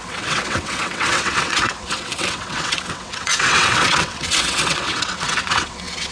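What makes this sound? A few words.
jewelry handling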